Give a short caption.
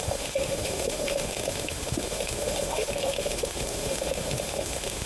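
Muffled water noise picked up through an underwater camera.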